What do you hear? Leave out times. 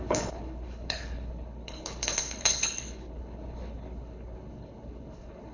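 Kitchen utensils and dishes clinking: a single knock.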